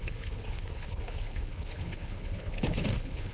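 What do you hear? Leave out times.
Gram-flour-battered egg pieces frying in hot oil.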